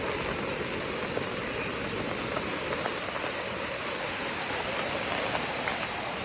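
Steady rush of stream water flowing down from a lake above.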